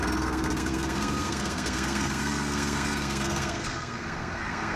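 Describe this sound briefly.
1986 Honda Odyssey buggy's single-cylinder four-stroke engine running under throttle on a dirt trail.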